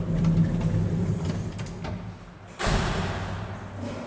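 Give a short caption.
Machinery of a 1961 Schindler elevator at work.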